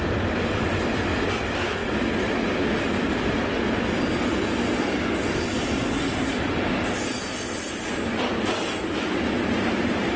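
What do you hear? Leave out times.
Electric-hauled container freight train passing close by.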